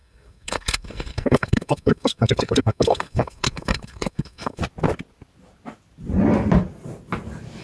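Hard plastic rifle case being handled on a table and its latches worked open: a quick run of sharp plastic clicks and knocks, then a louder clack near the end.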